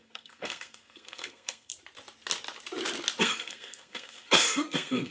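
Crisp rolled tortilla chips (Takis Fuego) being crunched while chewing: a run of sharp little cracks, then a loud cough about three-quarters of the way through, followed by a few rough throat sounds.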